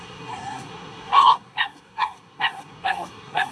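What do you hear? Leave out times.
Pug whining: a few soft whines.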